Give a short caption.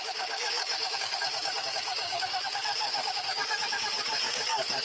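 Angle grinder running with its disc carving into the inside of a pink cedar root bowl, the motor whine wavering as the load changes.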